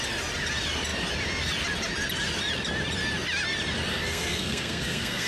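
A seabird colony calling: many short, high calls rising and falling in pitch and overlapping, over a steady wash of surf on rocks.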